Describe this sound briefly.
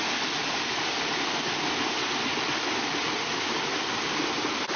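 Small waterfall falling over rock ledges and splashing onto the rocks below: a steady rush of falling water.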